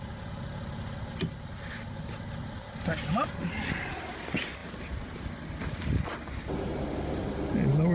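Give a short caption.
Scattered metal clicks and knocks as the steel side supports of a Fisher home snowplow are fitted into their brackets, over a steady low hum of the Jeep Wrangler's engine idling.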